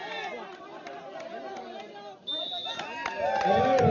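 Crowd of kabaddi spectators shouting and chattering, many voices over one another. About halfway through a brief high steady tone cuts in, and the loudest part is a held tone near the end.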